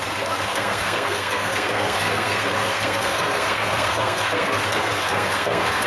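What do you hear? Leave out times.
Front-loading washing machine running a wash: water and suds sloshing in the turning drum over a steady low hum.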